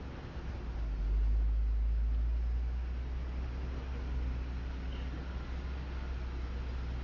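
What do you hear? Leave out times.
Jeep Wrangler JL Rubicon running on the trail, a steady low rumble that swells in loudness a few times as the throttle comes on and off.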